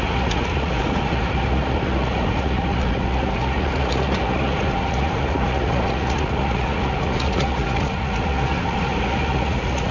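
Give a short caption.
Wind rushing over a bicycle-mounted action camera's microphone and tyre noise from a bike riding at speed: a steady rumble with a constant hum and a few faint ticks.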